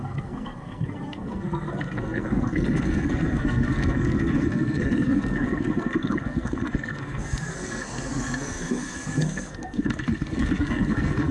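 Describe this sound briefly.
Scuba diver breathing through a regulator underwater, heard through a GoPro housing.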